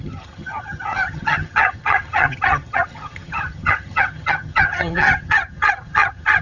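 A flock of young domestic turkeys calling in a fast run of short, high calls, about three a second, getting louder midway through.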